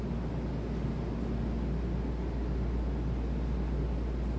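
Taiwan Railway EMU3000 electric multiple-unit train alongside the platform: a steady low hum under a broad rushing noise that grows slightly louder.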